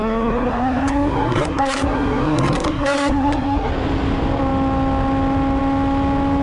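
Sportbike engine accelerating up a highway on-ramp. Its pitch climbs, dips at upshifts about one and a half and two and a half seconds in, then holds steady at cruising speed. Wind rushes over the rider's microphone throughout.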